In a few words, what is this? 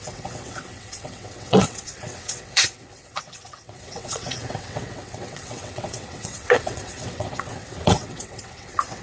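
cooking pan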